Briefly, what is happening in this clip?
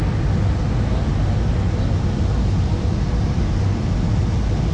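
Steady roar of a jet airliner heard inside the cabin from a window seat beside the wing-mounted engine during the descent to land: mostly a deep, even rumble with a faint steady hum above it.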